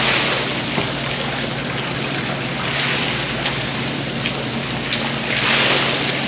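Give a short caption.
Rug being wet-washed.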